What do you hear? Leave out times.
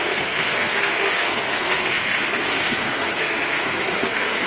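Heavy rain pouring steadily onto roofs, trees and paving, a dense even hiss with scattered louder drop hits.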